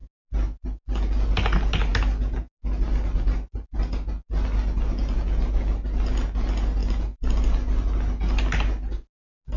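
Computer keyboard typing and mouse clicks over a low, steady hum. The sound cuts out to silence and back abruptly several times.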